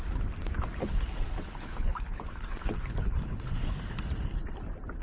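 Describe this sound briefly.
Kayak moving across choppy water: water lapping and slapping against the hull in many small splashes, over a steady low wind rumble on the microphone.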